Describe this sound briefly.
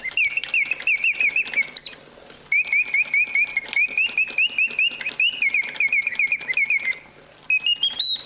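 Antique French Bontems singing-bird automaton: its bellows-blown piston whistle plays repeated warbled birdsong phrases of rising chirps, trills and falling glides.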